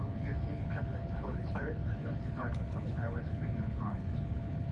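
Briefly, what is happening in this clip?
Steady low rumble of engine and airflow noise inside a Boeing 787 cabin in flight.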